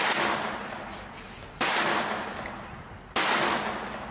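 A 9 mm semi-automatic pistol fired three times at a steady pace, about a second and a half apart, each shot trailing off in an echo. A smaller sharp click comes just before the last shot.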